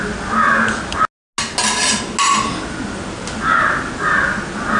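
Small steel bowls clinking and tapping against a stainless-steel mixing bowl as spice powders are tipped into the batter, with one sharp clink about two and a half seconds in.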